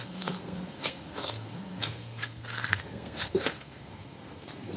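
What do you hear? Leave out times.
Bark being scraped and pried off an old wooden plank with a large knife: irregular scrapes, cracks and tearing as strips of bark come away from the wood.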